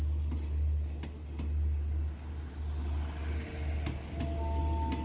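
Passenger train coaches rolling slowly past with a heavy low rumble and a few sharp clacks of wheels over rail joints. About four and a half seconds in, a steady two-tone brake squeal sets in as the train slows to stop at the station.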